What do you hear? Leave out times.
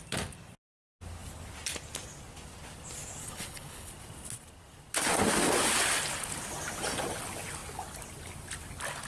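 Stunt scooter being ridden and landed on a plywood board during trick attempts: a scattered series of sharp knocks and clattering bangs from the deck and wheels hitting the wood.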